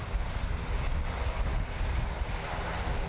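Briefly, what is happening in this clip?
Boeing 737-800's twin jet engines running loud, with heavy wind buffeting the microphone.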